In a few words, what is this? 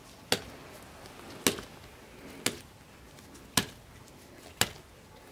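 dough slapping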